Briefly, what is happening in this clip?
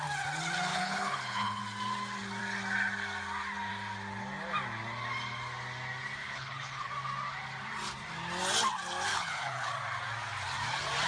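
Drift cars at full throttle: engines revving hard and swinging up and down through the revs while the tyres screech and smoke in long slides.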